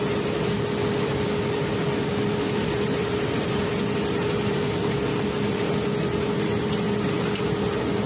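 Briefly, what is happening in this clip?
Barge unloading conveyor carrying a steady stream of cobblestones: a continuous rattle of stones over a steady machine drone with one constant humming note.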